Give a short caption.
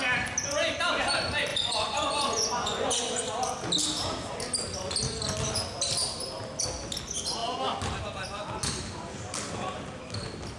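A basketball bouncing and thudding on a hardwood gym floor during play, with players' voices calling out. The sounds ring in a large hall.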